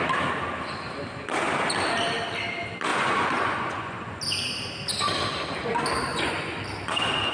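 Badminton rally: rackets strike the shuttlecock with sharp hits every second or so, each ringing on in the large hall.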